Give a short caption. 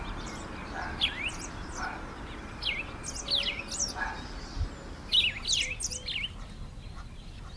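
Small songbirds chirping.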